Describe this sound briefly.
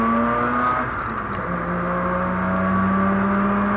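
Mazda RX-8's twin-rotor Wankel rotary engine heard from inside the cabin, pulling hard with its note rising steadily.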